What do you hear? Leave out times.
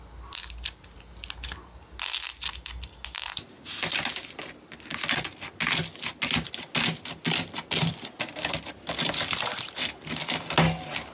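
Hands squeezing and kneading slime and squishy toys: a run of crackling, popping and squishing sounds.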